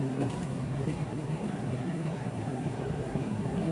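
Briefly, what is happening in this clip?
Steady engine and road noise of a car being driven.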